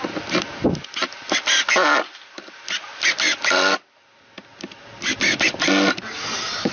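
Cordless impact driver driving long screws into a pine box, in about four short runs of a second or less with pauses between.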